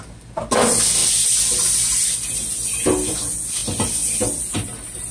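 Oil sizzling under a Spanish tortilla frying in a skillet on its second side: a hiss that starts suddenly about half a second in and slowly fades.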